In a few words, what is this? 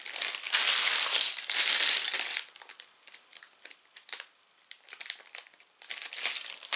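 plastic bag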